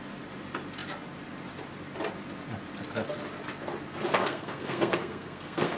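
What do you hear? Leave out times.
Short scratchy strokes of paint being worked onto a stretched canvas.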